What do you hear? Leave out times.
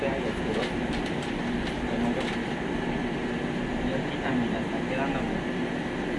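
Steady hum of shop machinery with several constant tones, with faint voices in the background now and then.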